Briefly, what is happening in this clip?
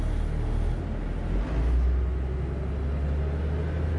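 Denning Phoenix low-floor city bus heard from inside the passenger cabin while driving: the engine and drivetrain run under load, with the low engine note rising and dropping a few times as the bus accelerates and changes gear, over steady road and cabin rattle noise.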